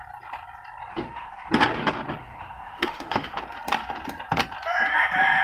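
A rooster crows once, starting about five seconds in: one long call lasting over a second. Before it come a few sharp clicks and knocks from hands handling a TV's metal chassis and circuit board.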